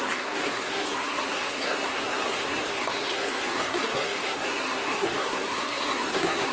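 Steady, even rushing noise with a few faint clicks.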